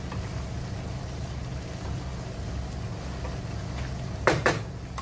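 Chicken adobo simmering in a wok as its sauce reduces down, stirred with a wooden spatula, over a steady low rumble. Two sharp knocks come close together about four and a half seconds in.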